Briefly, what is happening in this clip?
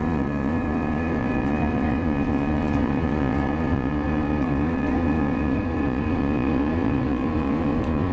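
Airbus A319's jet engines heard from inside the cabin over the wing while climbing after takeoff: a steady, loud roar with a deep hum and several steady whining tones.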